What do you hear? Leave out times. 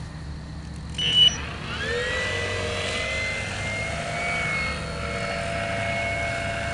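Electric RC airplane's brushless outrunner motor turning a 12x6 propeller.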